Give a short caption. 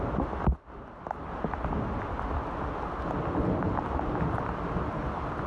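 Steady rain falling in woodland.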